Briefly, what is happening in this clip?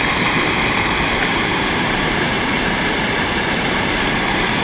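River white water rushing steadily over a rocky ledge in a rapid.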